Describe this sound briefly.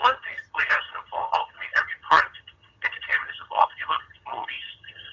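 Speech only: a man talking at length over a telephone line, the voice thin and cut off at the top, with only short pauses.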